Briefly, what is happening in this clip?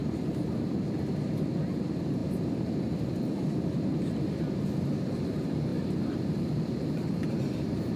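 Cabin noise of an Airbus A320-family airliner climbing after takeoff, heard at a window seat over the wing: a steady, deep rush of engine and airflow.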